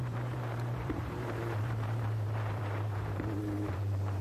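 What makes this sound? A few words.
motorcycle engine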